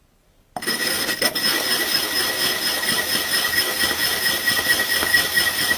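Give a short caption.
The cut rim of a glass jar ground on wet sandpaper to smooth its sharp edge.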